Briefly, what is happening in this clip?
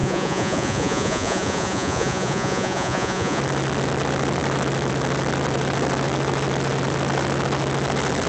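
Helicopter engine and rotor noise heard from inside the cabin: a loud, steady drone with a strong low hum, its tone shifting slightly a few times.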